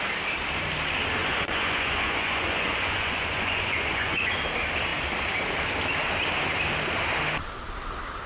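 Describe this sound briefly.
Steady rushing outdoor noise, with wind rumbling on the microphone for most of it.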